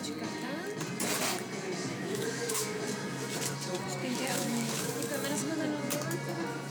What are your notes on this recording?
praha, shopping mall, h&m, closing hour